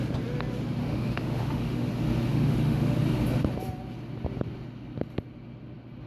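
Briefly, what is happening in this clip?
Steady low hum and general background noise of a restaurant dining room, with a few light clicks.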